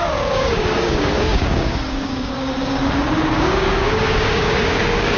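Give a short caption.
5-inch FPV racing quadcopter's F40 2300kv brushless motors on 5x4.5 bullnose props whining, heard from the onboard camera with prop wash and wind noise.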